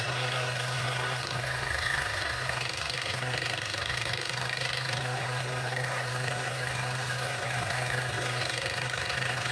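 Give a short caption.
Scroll saw running steadily as its number 5 blade cuts a ring out of a wooden blank, a steady machine hum throughout.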